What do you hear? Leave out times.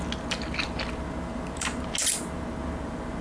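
Soft, held-back chewing and slurping of jjajangmyeon noodles close to a microphone.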